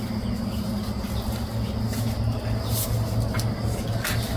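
Paint roller on an extension pole rolling over a concrete floor, under a steady low mechanical hum, with a few short sharp clicks about halfway through and again a little later.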